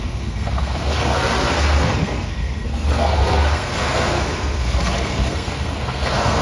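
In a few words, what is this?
waves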